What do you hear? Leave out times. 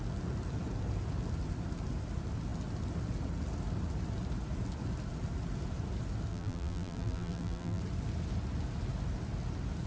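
Steady low rumble of a car driving at highway speed, heard inside the cabin: road and tyre noise.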